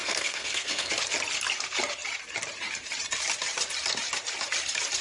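Wire whisk beating egg and milk in a bowl: a rapid, continuous clatter of the wires through the liquid and against the bowl.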